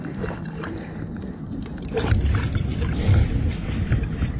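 Wind buffeting the microphone as a low, gusty rumble that grows louder about two seconds in, with a few faint clicks from handling the bait bucket.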